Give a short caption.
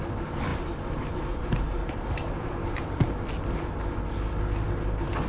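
Close-up eating by hand: chewing with scattered sharp mouth clicks and smacks, and fingers pressing and gathering rice on a paper food wrapper.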